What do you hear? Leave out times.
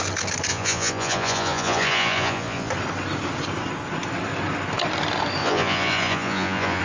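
Stainless steel backpack sprayer being worked by hand.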